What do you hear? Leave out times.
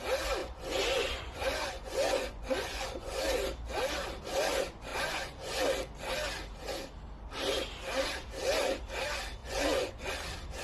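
Wooden frame saw ripping a board along the grain, in a regular back-and-forth rhythm of rasping strokes.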